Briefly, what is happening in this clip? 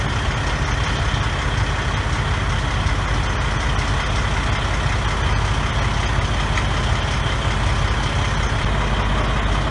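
Diesel engine of a heavy Freightliner Classic wrecker idling steadily.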